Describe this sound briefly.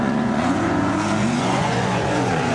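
Engines of two off-road buggies running hard at full throttle as they race up a sand dune.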